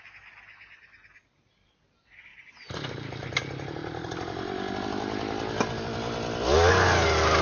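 A petrol earth auger's small two-stroke engine catches about two and a half seconds in and runs steadily, then revs up and gets louder near the end.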